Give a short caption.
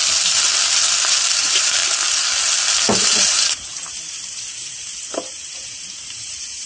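Meat frying in a pan over a portable gas stove burner, a steady sizzle with a few light clicks.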